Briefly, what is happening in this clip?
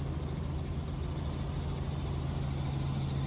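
Light helicopter in flight, heard from inside the cabin: engine and rotor running with a steady, loud low drone.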